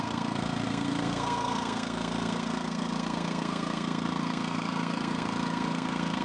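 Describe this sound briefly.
Homelite portable generator's engine running at a steady speed.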